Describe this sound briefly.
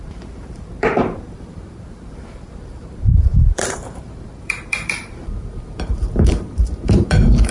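Hands squeezing and folding glossy slime mixed with beads, floam and glitter in a glass bowl: wet squishing with crackling clicks and pops.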